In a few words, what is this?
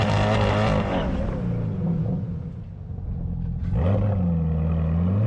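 car engine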